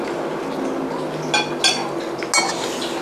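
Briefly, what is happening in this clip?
Metal spoon clinking against a ceramic plate while scooping rice: about four sharp clinks.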